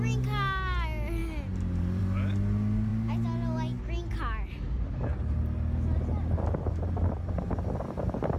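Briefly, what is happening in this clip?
Mazda RX-7 rotary engine heard from inside the cabin while driving.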